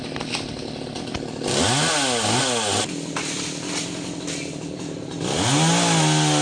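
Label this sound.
chainsaw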